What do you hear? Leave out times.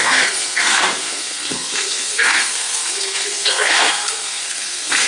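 Food sizzling in a large iron wok, with a metal spatula scraping and stirring against the pan in a few irregular strokes.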